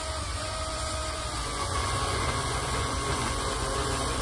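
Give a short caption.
Milwaukee M18 FUEL 14-inch cordless electric chainsaw cutting a fallen log. It runs in four bursts of high motor whine, one long and three shorter, and its pitch sags and wavers as the chain bites into the wood.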